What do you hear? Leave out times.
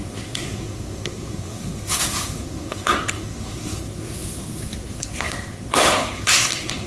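Hands handling small plastic containers over a plastic mixing bowl while making slime: sharp clicks and taps of lids and cases spread through.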